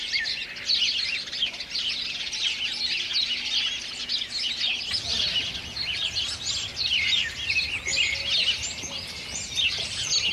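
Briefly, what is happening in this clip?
Many small birds chirping and twittering in a dense, continuous chorus of quick high notes and trills.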